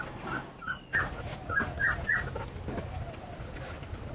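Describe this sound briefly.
Close-miked eating of soft bread rolls and bhaji: chewing and wet mouth smacks.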